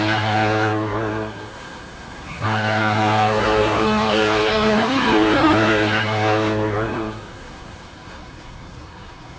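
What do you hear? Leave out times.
Two different cruise ship horns, each sounding three long blasts.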